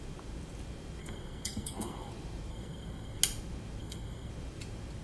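A few faint clicks and taps of metal tweezers and small parts being handled on a drone frame, with one sharper click about three and a half seconds in.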